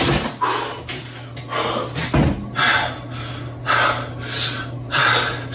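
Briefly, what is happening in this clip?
A man breathing in short, quick, audible breaths, nervous and on edge.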